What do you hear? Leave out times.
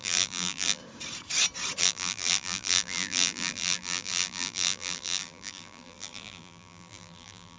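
Folding pruning saw cutting through a birch log in fast, rhythmic back-and-forth strokes, in three bouts with quieter pauses between them.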